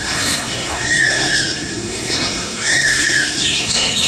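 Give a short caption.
Birds calling outdoors.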